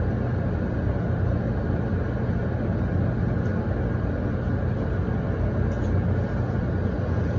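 A steady low rumble with a faint constant hum and no distinct events.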